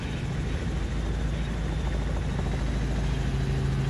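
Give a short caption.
Helicopter in flight heard from inside the cabin: a steady, loud drone of engine and rotor with a strong low hum.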